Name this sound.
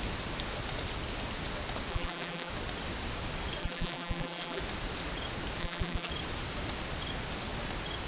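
insects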